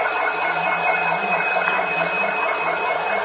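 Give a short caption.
Steady running noise inside a moving locomotive cab, a constant rumble and hiss with a thin high whine held throughout.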